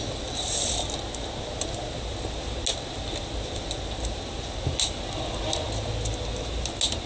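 Sharp plastic clicks, about one every two seconds, as a Dell Inspiron 15R-5521 laptop keyboard is pressed and worked into its palmrest with tweezers, its edge snapping into place, over a low room hum.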